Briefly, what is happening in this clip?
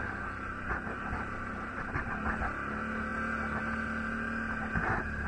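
ATV engine running under varying throttle as the quad works along a rough, rutted dirt trail, its pitch stepping up and down, with a few sharp knocks along the way.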